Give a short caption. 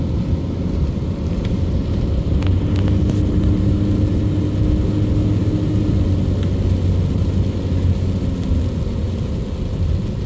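Car driving on a wet road, heard from inside the cabin: a steady low engine and tyre rumble, with the engine note slowly rising and falling as the car speeds up and slows.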